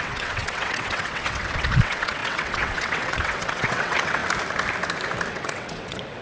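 Audience applauding, building up at the start and dying away near the end.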